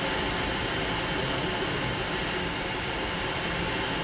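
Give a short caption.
Fouga Magister's twin Turbomeca Marboré turbojets and rushing airflow heard inside the cockpit in flight: a steady, unchanging engine noise with a constant high whine.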